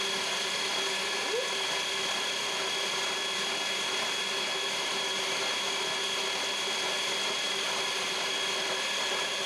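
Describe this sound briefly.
Kenmore Elite Ovation 500 W tilt-head stand mixer running at high speed, creaming butter and sugar in its glass bowl.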